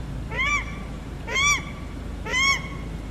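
Paradise shelduck calling: three short calls about a second apart, each a single note that rises and then falls in pitch.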